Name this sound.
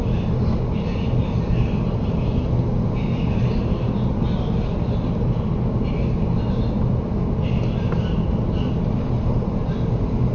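background rumble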